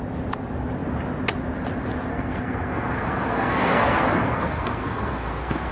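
City street traffic noise, with a car passing by that swells and fades about three and a half seconds in. A couple of sharp clicks come before it.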